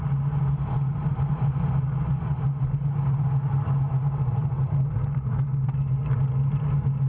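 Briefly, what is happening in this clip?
Steady wind rush and tyre rumble picked up by a handlebar-mounted camera on a moving road bike, with occasional small knocks from bumps in the road.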